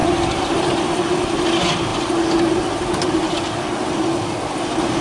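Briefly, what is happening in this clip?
Miniature railway train running along its track, heard from on board: a steady running noise with a low hum and scattered short clicks from the wheels on the rails.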